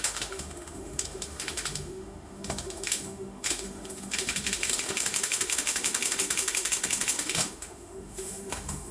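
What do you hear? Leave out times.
Powdered spices being shaken and tapped out of their containers into a plastic tub on a kitchen scale: scattered taps and clicks.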